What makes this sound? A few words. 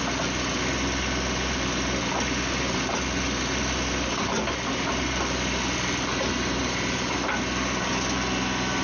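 skid steer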